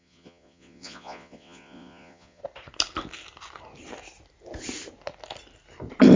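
Close-miked chewing and biting with small wet mouth clicks as a morsel of food is eaten. A short breath comes about four and a half seconds in, and a brief loud voiced sound follows near the end.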